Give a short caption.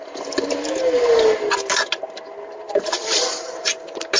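Handling and wiping a steel computer-case side panel: scattered light clicks and scrapes.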